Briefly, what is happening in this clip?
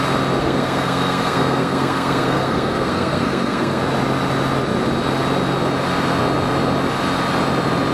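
Electric motor and propeller of a Phoenix 2000 radio-controlled powered glider running steadily, a continuous high whine over a low hum, heard from a camera mounted on the plane with loud rushing air noise.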